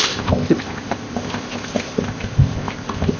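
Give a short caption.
Bow-mounted electric trolling motor humming steadily, with scattered small clicks from a spinning reel being cranked fast.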